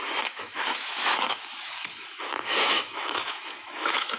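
Refrozen ice, coated in matcha powder, being crunched between the teeth: irregular crunches about two a second, with a sharp crack about two seconds in and the loudest crunch a little later.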